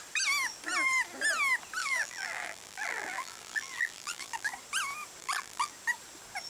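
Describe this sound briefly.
A litter of Cava-lon puppies whimpering and crying together, many short high-pitched cries overlapping, most of them sliding down in pitch, keeping on without a break.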